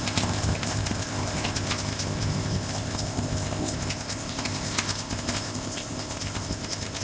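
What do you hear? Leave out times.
Engine of the passenger vehicle running, heard from aboard: a steady low rumble with rapid ticking.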